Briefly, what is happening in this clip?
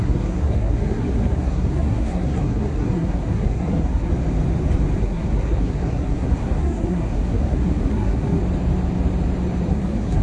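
Steady cabin noise of an Airbus A320-family airliner in flight: the jet engines and airflow heard from a window seat as an even rumble.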